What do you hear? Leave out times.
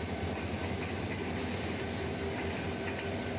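The Dhaka Mail passenger train's coaches running over the yard's points and crossings, a steady clatter of wheels on the rails.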